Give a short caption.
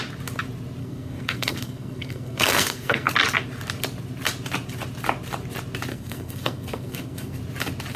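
A deck of tarot cards being shuffled by hand.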